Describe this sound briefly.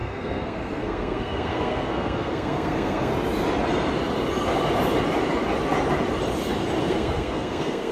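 A New York City Subway R211T train pulling into an underground station, with wheels rumbling and squealing thinly on the rails.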